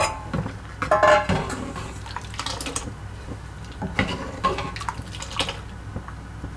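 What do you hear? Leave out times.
Metal ladle clinking and scraping against a metal cooking pan as boiled lentil dal is poured in and stirred, with wet sloshing of the thick liquid.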